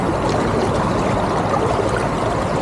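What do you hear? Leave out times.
A trout stream's water flowing: a steady, even rushing with no breaks.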